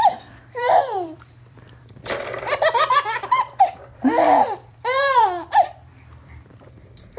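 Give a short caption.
A baby laughing.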